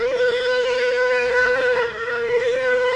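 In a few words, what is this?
steam whistle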